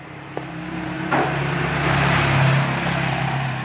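A motor vehicle passing on the road, its engine drone swelling over the first two seconds and easing off near the end, with a short knock about a second in.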